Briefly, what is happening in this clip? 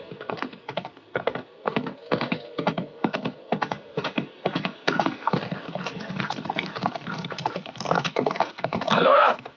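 Horses galloping.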